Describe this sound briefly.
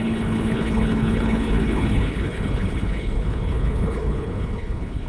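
ATV pulling up out of a muddy pond.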